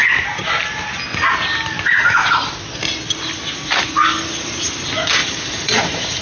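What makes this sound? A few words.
bird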